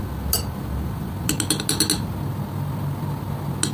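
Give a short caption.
Palette knife working thick wet acrylic paint.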